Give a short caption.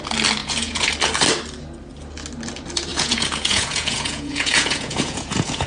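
Plastic-foil baseball card pack wrapper being torn open and crinkled in the hands. There are two spells of crinkling, with one sharp, loud rip a little before the midpoint.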